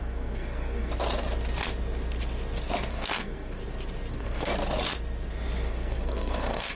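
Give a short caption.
A deck of playing cards handled and shuffled by hand.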